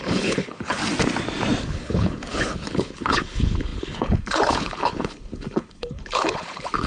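A baiting spoon scoops and scrapes through a bucket of carp bait (pellets and crushed maize) in irregular rattling strokes as the loads are flung out onto the lake.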